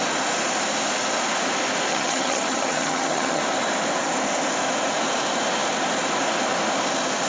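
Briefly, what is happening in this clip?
Rolls-Royce Trent 892 turbofan engines of a Boeing 777-300 running steadily, a loud jet noise with a steady high fan whine.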